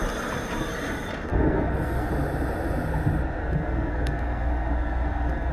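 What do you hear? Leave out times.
Underwater scuba breathing.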